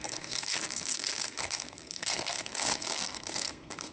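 Foil wrapper of a Pokémon trading card booster pack being torn open by hand, a run of irregular crinkling and ripping with a short lull near the end.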